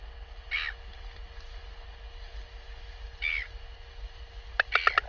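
Northern royal albatross snapping its bill in a rapid train of about a dozen loud clacks near the end, after two short cries earlier; bill-clapping is the bird's threat display at people coming close.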